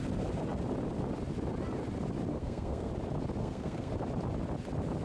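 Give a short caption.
Wind buffeting the microphone over surf, with a steady motorboat drone as a banana boat is towed across the sea.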